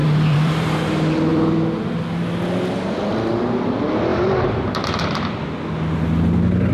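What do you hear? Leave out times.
Bugatti Chiron quad-turbocharged W16 engines pulling away at low speed, the engine note rising in pitch as the cars accelerate and easing off between pulls.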